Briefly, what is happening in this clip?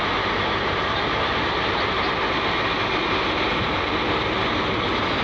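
Class 43 InterCity 125 diesel power car running as the train rolls slowly past into the platform on arrival, a steady engine and rail noise with a faint constant hum.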